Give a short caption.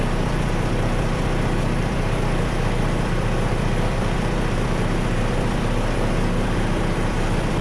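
Cabin sound of a LiAZ 6213.20 articulated city bus under way: the engine and drivetrain run steadily under road noise.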